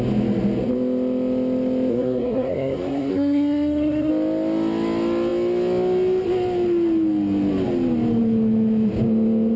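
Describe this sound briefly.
BMW M1 Procar's M88/1 straight-six racing engine heard from inside the cockpit under hard acceleration, its note climbing through the revs.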